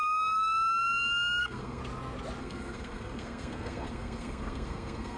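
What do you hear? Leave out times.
Police escort siren heard from inside a following car.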